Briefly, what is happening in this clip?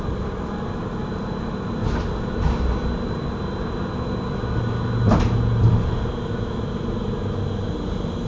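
Inside a Bombardier M5000 tram: a steady electrical hum.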